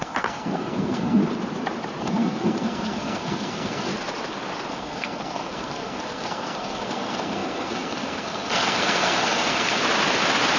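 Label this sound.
axe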